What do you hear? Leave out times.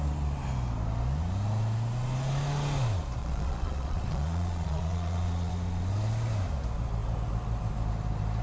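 Honda CB650R's inline-four engine running at low revs, its note rising and falling again and again as the throttle is opened and closed while creeping through slow traffic.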